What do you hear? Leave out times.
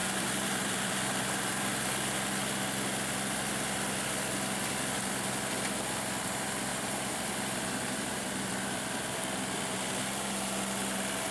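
Kubota compact tractor's diesel engine running steadily under load as it pulls a rotary tiller through flooded paddy mud.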